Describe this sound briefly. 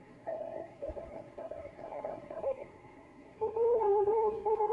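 Morse code (CW) signals from a BC-453 Q-5er receiver as it is tuned across a BC-348's 915 kHz IF: keyed beeps at several different pitches, shifting and sliding down in pitch as the dial turns, over a faint steady hum and hiss.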